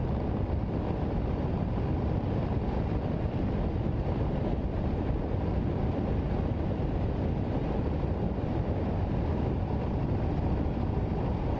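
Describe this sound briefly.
Harley-Davidson V-twin motorcycle cruising at a steady road speed, heard through a bike-mounted action camera: a loud, constant rush of wind noise over the microphone with the engine running underneath, no change in pace.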